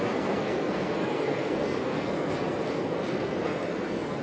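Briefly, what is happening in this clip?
Passing train.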